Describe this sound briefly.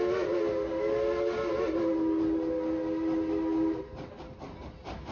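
Steam locomotive's three-chime whistle sounding a long chord that wavers and sags slightly in pitch as it is held.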